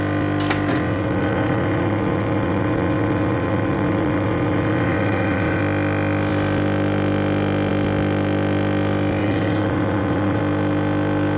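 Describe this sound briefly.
Hot-air rework gun's blower running with a steady hum while a surface-mount resistor on the TV mainboard is heated to be changed.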